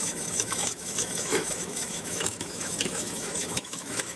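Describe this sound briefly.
Wire whisk mixing barbecue sauce ingredients in a stainless steel saucepan, its wires scraping and clinking against the pot's sides and bottom as it goes round.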